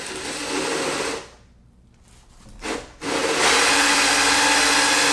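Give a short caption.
Ryobi cordless drill driving a 1-inch Milwaukee bi-metal hole saw into the edge of a door.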